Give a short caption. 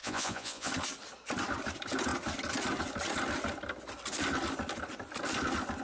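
Soviet IZh motorcycle's two-stroke engine being kick-started cold with the enricher on. A series of kicks turn it over in repeated spluttering bursts, without it settling into a steady run.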